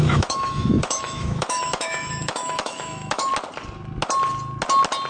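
Pistol fired in a fast string of about a dozen shots, beginning shortly after the start, with a brief pause partway through. Steel targets ring with a clang after the hits.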